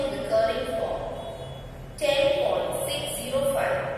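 A person speaking, in talk broken by short pauses.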